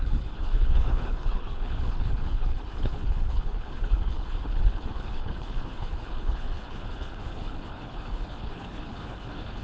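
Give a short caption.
A Ford Super Duty tow truck towing two Suburbans in a chain drives slowly past on a gravel road.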